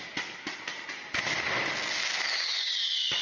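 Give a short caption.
Aerial fireworks launching in quick succession.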